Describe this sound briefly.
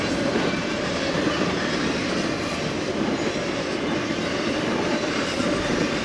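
Intermodal freight train cars rolling past, a steady rumble of steel wheels on rail with repeated clickety-clack over the rail joints.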